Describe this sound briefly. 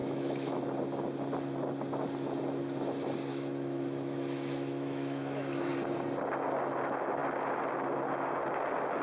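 The motor of a small open boat running steadily at cruising speed, with a constant drone. The hull rushes through choppy sea and wind hits the microphone.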